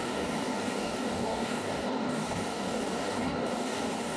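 Airbrush spraying thinned paint at about 25 psi: a steady hiss of air and paint that briefly thins twice.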